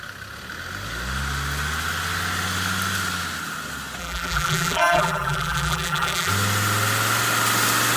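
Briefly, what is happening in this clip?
Land Rover Defender Td5's five-cylinder turbodiesel engine revved in several rising-and-falling blips between quieter stretches of idle.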